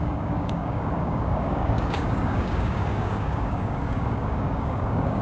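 Steady outdoor rumble and hiss, heaviest in the low end, with a faint click about two seconds in.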